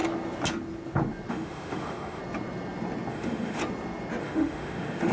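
Clicks and knocks from a desktop paper folding machine being handled as paper is taken out of its tray and the paper stops are slid along the fold plates, over a faint steady hum.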